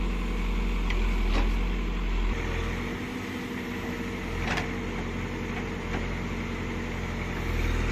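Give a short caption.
Diesel engine of a Caterpillar backhoe loader running steadily while the hoe digs, its note rising and falling with the hydraulic load.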